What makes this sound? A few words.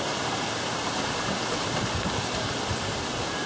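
paintbrush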